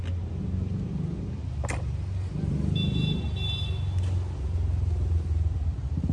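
Motor vehicle engine running close by: a loud, low, steady rumble that swells and eases. A sharp knock comes about two seconds in, and a brief high squeal around three seconds.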